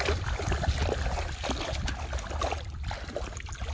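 Bare feet wading and splashing through shallow muddy water, an irregular run of small splashes and sloshes over a steady low rumble.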